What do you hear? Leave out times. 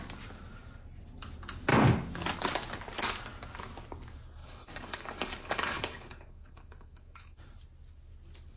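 Plastic parts bag crinkling and rustling as an RC air filter is unpacked and handled in gloved hands.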